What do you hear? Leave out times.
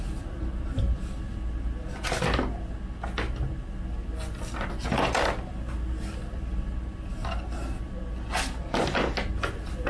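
Paper backing being peeled off a self-adhesive Keenovo silicone heater pad while hands press and smooth the pad onto an aluminium bed plate: scattered crackles and rustles, with a few louder crinkles of the backing paper.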